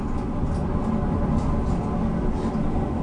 Sound effects > Vehicles
just a quick take during transport
indoor, railway, train